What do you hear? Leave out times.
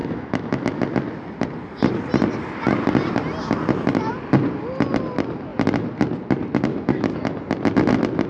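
Fireworks display.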